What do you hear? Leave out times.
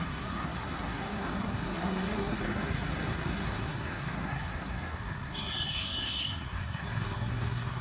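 Road traffic on a wide multi-lane road.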